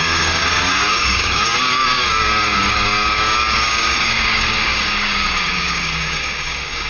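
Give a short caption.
Racing go-kart engine close by, its pitch rising as it accelerates out of the corners and dropping as it slows for the next, several times over, with a steady rushing hiss behind it.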